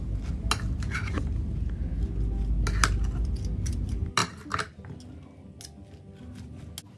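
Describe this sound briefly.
A fork and spoon tossing a salad in a bowl: soft scraping and squishing of lettuce with several sharp clinks of the utensils against the bowl.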